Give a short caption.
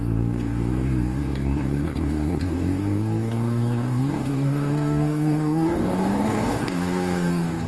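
Kawasaki ZX-10R's inline-four engine heard from on board while riding a gravel track, its pitch climbing under throttle and dropping back at shifts and lift-offs several times over. Gravel crackles and clatters under the tyres throughout.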